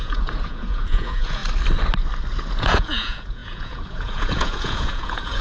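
Wind rumble and cloth rubbing over a chest-mounted camera as the wearer moves on a boat deck. Two sharp knocks come near the middle, the second the louder.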